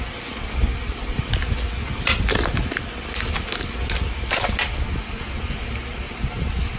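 Plastic highlighter pens clicking and clattering against each other as they are picked up and handled, with a cluster of sharp clicks between about two and four and a half seconds in. A low steady hum runs underneath.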